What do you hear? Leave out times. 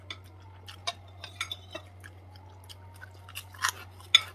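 Metal forks and spoons clinking and scraping against a frying pan as fried rice is scooped out, with chewing in between. The clinks are sharp and scattered, with a steady low hum underneath.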